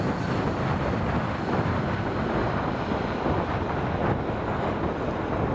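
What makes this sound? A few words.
jet airliner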